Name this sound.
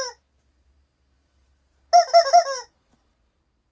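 rubber chicken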